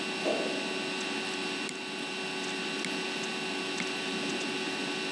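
Steady mains hum and hiss, broken by two sharp clicks about one and a half and two and a half seconds in and a fainter click a second later.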